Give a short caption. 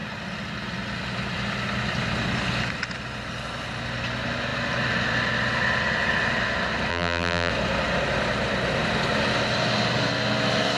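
John Deere 7230R tractor's six-cylinder diesel engine running steadily as it works a seed drill across the field, getting louder as the tractor comes closer.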